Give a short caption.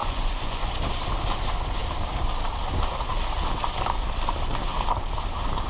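A car driving on a rain-soaked road: steady tyre hiss and spray from the wet surface over a low road rumble.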